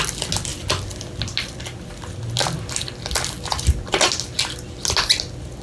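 Glitter slime squeezed and kneaded between the hands, giving an irregular run of small sticky pops and squelches.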